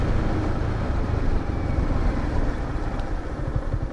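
Yamaha MT15's single-cylinder engine running under wind rumble on the microphone as the bike slows for a checkpoint. Near the end the engine's rapid even beat comes through clearly as it drops toward idle.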